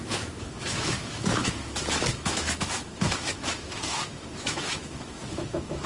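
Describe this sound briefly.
Plastic tarp crinkling and rustling under stockinged feet.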